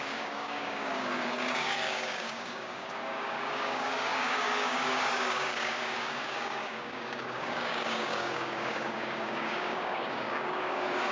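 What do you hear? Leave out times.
A field of dirt-track race cars running laps with their engines at full throttle. The engine noise swells and fades over and over as cars pass, with pitch bending up and down as they lift off and accelerate through the turns.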